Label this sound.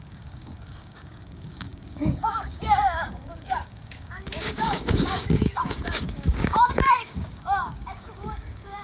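child voice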